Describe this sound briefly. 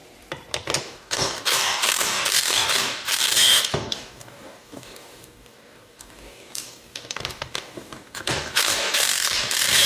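Cordless drill-driver with a 10 mm socket backing out bolts on a YZ250F crankcase.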